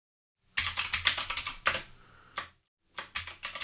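Computer keyboard typing: a quick run of keystrokes starting just under a second in, a short pause a little before three seconds, then typing again, as a username and then a password are entered at a login prompt.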